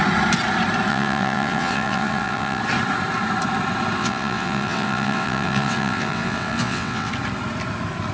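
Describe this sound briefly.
A small engine idling steadily close by.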